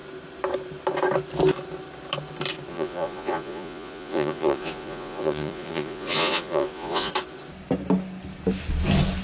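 Small irregular clicks and taps of metal parts as the opened body of a Hasselblad 2000FC is handled and turned over and its rear plate is lifted off, with a short, denser clatter near the end.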